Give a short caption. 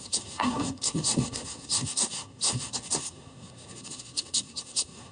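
Felt-tip marker scratching across paper in quick hatching strokes: short rapid scratches in bursts with pauses between.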